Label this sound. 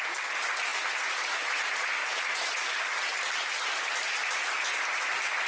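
applause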